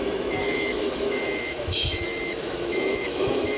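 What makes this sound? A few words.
reversing beeper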